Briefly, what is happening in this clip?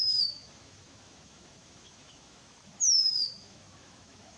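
Male Oriental magpie-robin calling.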